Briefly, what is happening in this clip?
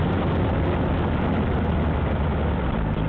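Car engine heard from inside the cabin while driving on a racetrack, its pitch shifting with throttle and gear changes over steady road noise.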